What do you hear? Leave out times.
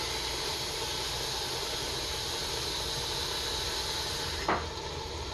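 Meat, vegetables and red wine sizzling in a stainless steel stockpot, a steady hiss over a low steady hum.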